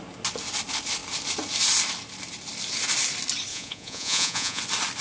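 A few soft scraping, tearing strokes as a metal offset spatula slits open a hot, puffed masa gordita, with a paper towel rustling against it.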